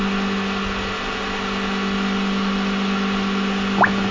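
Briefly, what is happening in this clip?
Elegoo Saturn 4 Ultra resin 3D printer starting its first layer: a steady hum.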